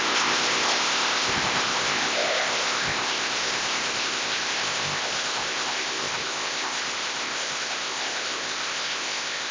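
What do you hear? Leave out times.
Heavy rain falling steadily.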